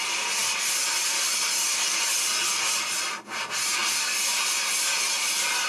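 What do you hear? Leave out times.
Abrasive lapping: a welded steel frame is rubbed by hand back and forth over a flat lapping surface, a dense scraping noise broken by short pauses between strokes. It is flattening the frame's faces to a precise plane.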